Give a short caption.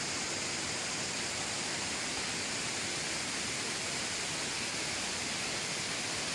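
Rain-swollen mountain river rushing in flood over rocks and a low stone weir: a steady, even roar of water that does not change.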